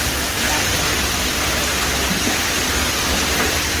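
Steady splashing of water pouring from a hose into a plastic basin crowded with koi.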